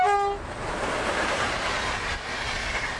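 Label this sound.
train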